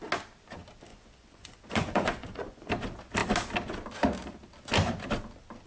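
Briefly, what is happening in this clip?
Plastic tail light housing of a 2007 Saturn Sky being rocked back and forth and tugged against its mounting posts: irregular clicks, knocks and rubbing of plastic as the stuck lower post resists coming out.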